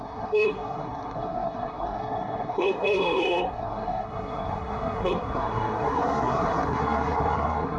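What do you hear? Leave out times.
A scooter horn honked repeatedly over the steady wind and road noise of riding.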